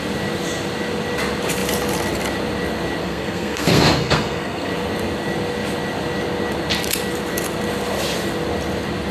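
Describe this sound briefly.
Steady machine hum with a few short sharp clicks and knocks scattered through it.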